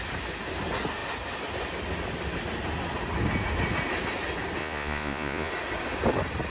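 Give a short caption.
Freight cars of a Union Pacific manifest train rolling past: a steady rumble of steel wheels on rail with clickety-clack over the joints and a few sharp knocks.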